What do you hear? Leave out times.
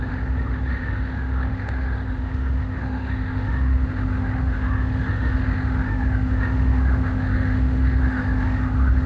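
A large flock of migrating geese honking as they fly overhead, many calls overlapping into a continuous chorus.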